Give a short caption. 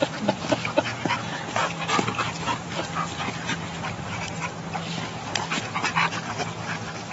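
Dogs play-wrestling, panting and scuffling.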